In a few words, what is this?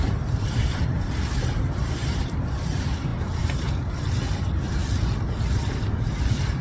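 clothing rustle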